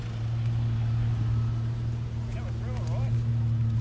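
Jeep engine idling with a steady low hum, and a brief warbling call about three seconds in.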